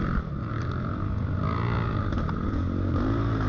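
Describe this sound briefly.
Off-road race engine being ridden hard, its pitch rising and falling continuously as it revs up and eases off over the trail.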